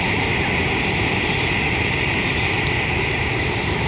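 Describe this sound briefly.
Steady outdoor riverside ambience.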